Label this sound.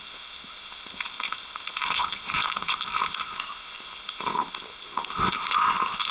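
water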